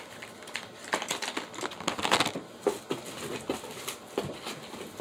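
Irregular light clicks, taps and rustling of small plastic and cardboard makeup packaging being handled and set down, with the next product picked up.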